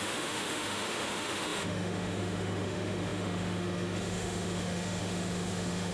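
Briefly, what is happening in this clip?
Wood-Mizer band sawmill running and sawing through a wooden timber. A steady engine and blade sound that changes abruptly several times.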